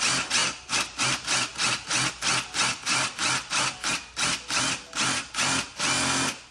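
Impact driver fitted with a drill bit, on its second speed setting, run in quick short trigger bursts about three a second, then in two longer runs near the end, drilling out rivets.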